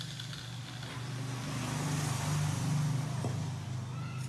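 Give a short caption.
Corded electric hand drill with a 10 mm bit boring out the oil-pump passage in a motorcycle clutch cover, run in two bursts with the motor whine rising and falling under load; the hole is being deepened to 10 mm.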